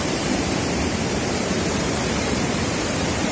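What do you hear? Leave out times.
Elephant Falls waterfall: white water pouring over the rocks in a steady rushing.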